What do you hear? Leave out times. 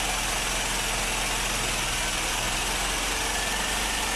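A Predator 8750 portable generator's single-cylinder engine runs steadily on charcoal gas (carbon monoxide) from a charcoal gasifier.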